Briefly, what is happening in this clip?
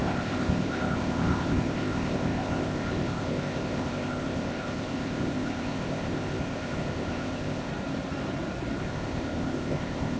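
Thermal paper coating machine running: a loud, steady mechanical din from its rollers, drive motors and dryer, with a low hum and a faint higher whine held throughout.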